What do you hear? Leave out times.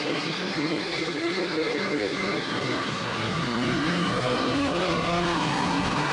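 Supercharged engine of a modified 4x4 pulling truck working under load as it pulls a weight-transfer sled.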